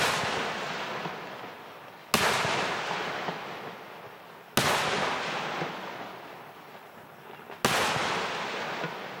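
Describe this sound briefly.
Aerial firework shells bursting in a pyrotechnic display.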